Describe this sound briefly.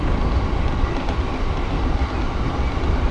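Running noise of a JR East E231 series electric commuter train at speed, heard from inside.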